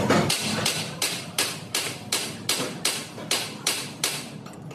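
Hammer blows in a steady rhythm, about three a second, a dozen in all, stopping near the end.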